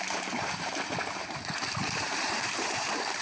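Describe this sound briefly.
Water splashing and sloshing, a continuous rushing splash with small scattered spatters.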